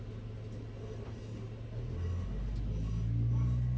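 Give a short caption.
Diesel railcar running with a steady low engine drone.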